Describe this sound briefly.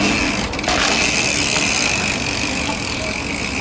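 Mountain bike rolling over brick paving with the rear hub's freewheel buzzing as it coasts.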